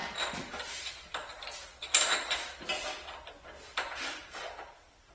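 Scattered light metallic clicks and scrapes of a spark plug socket and extension on a Predator 212cc engine as a new spark plug is worked into its hole, the threads hard to get started.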